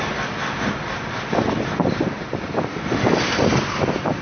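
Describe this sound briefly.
Vehicle driving in traffic heard from inside the cabin: engine running with steady road noise.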